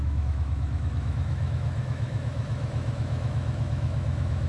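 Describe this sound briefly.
2015 Ford Mustang's 5.0-litre V8 idling steadily, with an even low pulse.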